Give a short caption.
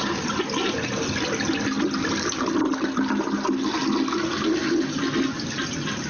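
Toilet flushing, the final test of a running-toilet repair with a newly set fill valve.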